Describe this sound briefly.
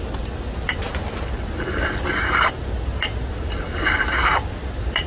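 The tip of a hardened bearing-steel knife blade scratched across a glass bottle in three short gritty scrapes, with sharp ticks as the tip meets the glass between strokes. The steel scores the glass, a test of the blade's hardness.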